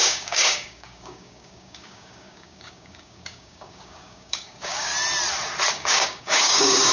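Milwaukee 18V cordless drill driver: a short trigger burst of the motor at the start, a pause, then the motor winding up again about four and a half seconds in and running steadily through the last second as it drives a 3-inch screw into a 4x4 with no pilot hole. The final run is the loudest part.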